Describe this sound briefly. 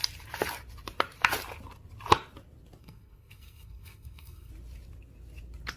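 Slime being squished and stretched by hand, giving irregular wet clicks, pops and crackles.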